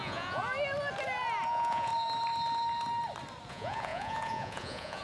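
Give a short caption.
Gym game sounds: a basketball bouncing, sneakers squeaking in short chirps on the hardwood floor, and shouts from players and onlookers.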